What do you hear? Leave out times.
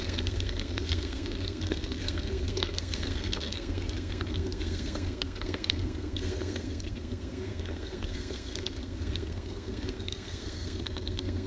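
Tyres rolling over rough, cracked asphalt: a steady low rumble with many small, irregular ticks and crackles.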